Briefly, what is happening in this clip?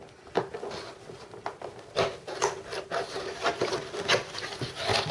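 Cardboard model box being opened by hand: a few scattered clicks and taps.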